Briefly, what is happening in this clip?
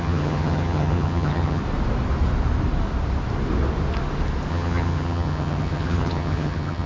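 Wind rumbling on the microphone, with a few light knocks.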